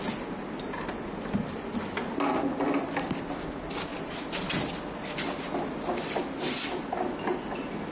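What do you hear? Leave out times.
Knocks and small clicks of flat-pack furniture assembly: a wooden leg being turned by hand into a metal mounting plate on the TV unit's panel.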